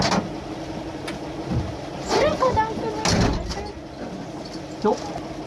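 Vintage Toyota FJ40 Land Cruiser's engine running steadily, heard from inside the cab, with two loud knocks from the body: one right at the start and a louder one about three seconds in.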